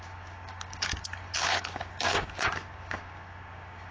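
Wrapper of a Topps Finest football card pack crinkling and tearing as it is ripped open: a quick run of short crackly bursts between about one and three seconds in.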